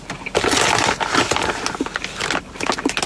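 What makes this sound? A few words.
plastic packaging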